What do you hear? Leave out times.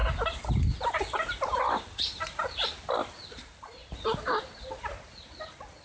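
A flock of chickens clucking softly and calling in short, scattered notes while they peck at food.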